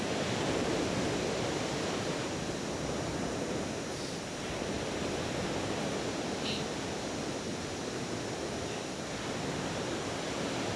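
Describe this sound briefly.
Baltic Sea surf breaking on a sandy beach, mixed with wind on the microphone: a steady noise that swells and eases slightly.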